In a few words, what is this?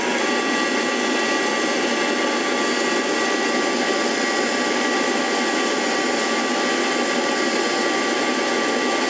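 cutter motor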